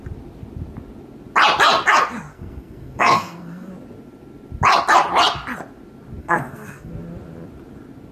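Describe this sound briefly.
A pug barking in three quick clusters of three or four sharp barks, with a single bark between each cluster: play barking, one pug inviting the other to play from a play bow.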